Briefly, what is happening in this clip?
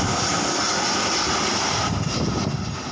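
Jet airliner, a twin-engine Boeing 737, passing low overhead on approach with its landing gear down, its engines a loud steady rush.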